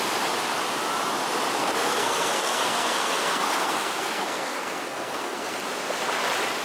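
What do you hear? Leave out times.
Sea surf breaking over a rock ledge and washing up a sandy shore.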